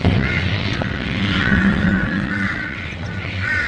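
A group of birds calling with many short, repeated chirps, over a low rumble.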